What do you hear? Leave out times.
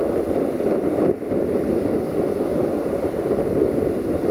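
A train rolling past, a steady rumble of wheels on rails without a break.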